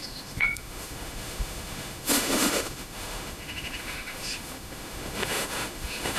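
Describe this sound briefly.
A bird chirping a quick run of short high calls.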